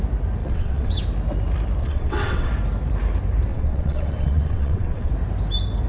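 Small birds chirping: short, falling high notes scattered through, a few in a quick run near the middle, over a steady low background rumble.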